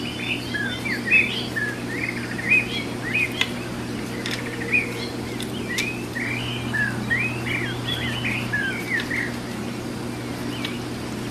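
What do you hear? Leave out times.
Small birds chirping and twittering throughout in quick, overlapping short calls, over a steady low hum.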